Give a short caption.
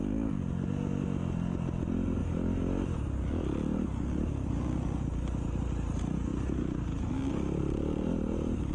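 Dirt bike engine heard close up from the bike, revving hard under race load, its pitch rising and falling over and over with throttle and gear changes.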